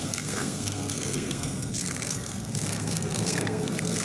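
A car engine running at idle, a steady low hum, under rough crackling wind and handling noise on a handheld camera's microphone.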